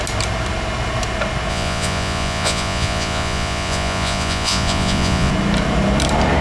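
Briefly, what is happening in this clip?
Small scattered clicks and ticks of a steel Allen wrench working in a stripped truss rod nut, over a steady hum.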